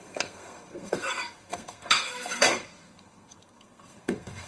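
A spatula scraping and knocking against a stainless steel mixing bowl as whipped cream is folded into the filling, in a run of scrapes from about one to three seconds in, with a last knock near the end.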